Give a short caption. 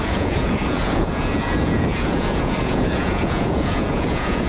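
Steady rush of wind and knobby tyre noise as a Trek Stache 7 mountain bike rolls fast down dirt singletrack, with faint small clicks and rattles from the bike and trail through it.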